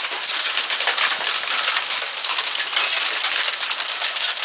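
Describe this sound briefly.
Small hailstones mixed with rain falling on a wooden deck, a dense, steady pattering of countless small ticks and clicks on the boards.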